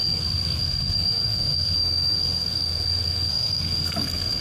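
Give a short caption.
Steady, high-pitched drone of insects, one unbroken tone throughout, with a few soft low thumps and faint clicks beneath it.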